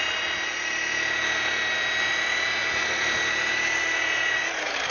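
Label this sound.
rotary buffer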